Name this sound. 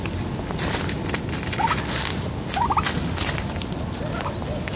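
turkey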